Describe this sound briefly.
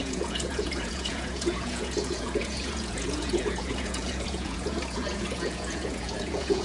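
Air-driven sponge filter bubbling in a fish tank: a continuous trickling, gurgling water sound over a steady low hum.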